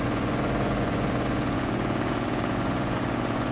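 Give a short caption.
An Ilyushin Il-2's V12 piston engine running steadily during ground checks, an even, unchanging drone on an old film soundtrack.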